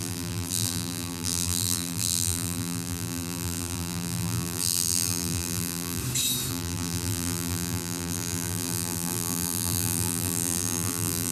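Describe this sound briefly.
Double-stack container cars of a CSX freight train rolling past: a steady rumble of wheels on rail.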